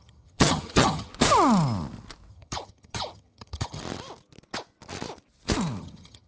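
Impact wrench hammering bolts loose on the front of the engine in several short bursts, its motor whine falling steeply in pitch as it winds down after each trigger release. It is quiet for the last second or so apart from a faint click.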